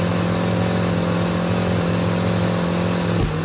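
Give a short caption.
Mercruiser 350 (5.7 L V8) throttle-body-injected marine engine running steadily at a fast idle.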